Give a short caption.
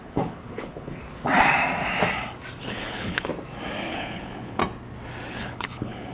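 A few light clicks and knocks as a BMW K75/K100 rear drive is handled and fitted up to the rear wheel hub.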